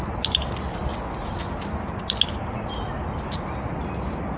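Two quick pairs of light metallic clinks, about two seconds apart, from the dogs' leash clips and harness hardware, over a steady low rumble.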